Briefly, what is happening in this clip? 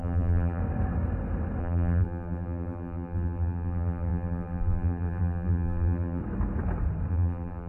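Polaris ATV engine running steadily as the quad is ridden over rough dirt, with a heavy low rumble.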